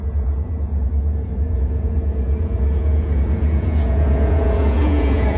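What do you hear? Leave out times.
A Metra commuter train of stainless-steel bilevel cars rolling past close by.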